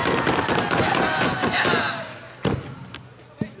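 Audience clapping and cheering in a quick patter, dying away about two seconds in, then a few sharp knocks.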